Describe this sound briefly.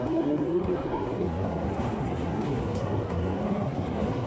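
London Underground Jubilee line train (1996 Tube Stock) pulling away from a station.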